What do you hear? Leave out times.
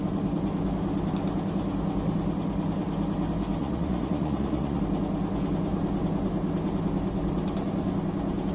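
Steady low hum of room and equipment noise, with scattered faint clicks of a computer keyboard or mouse being worked.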